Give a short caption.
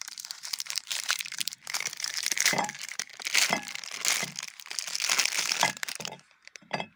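Clear plastic wrap being torn and crinkled off a multipack of bar soap: a long run of dense crackling, with two sharp knocks before it starts and one after it stops.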